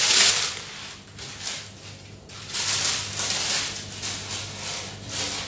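A sheet of baking paper rustling and crinkling in irregular bursts as it is handled and laid over a cake tin inside an oven, over a low steady hum.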